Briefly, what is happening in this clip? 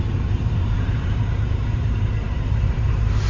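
2013 Ford F-250 Super Duty running with its 6.2 L gas V8, heard from inside the cab as a steady low rumble.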